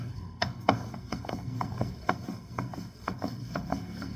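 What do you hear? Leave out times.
Wooden rolling pin rolling dough out thin on a metal rolling board.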